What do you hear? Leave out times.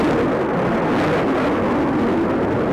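Eurofighter Typhoon's twin EJ200 jet engines, a loud, rumbling roar.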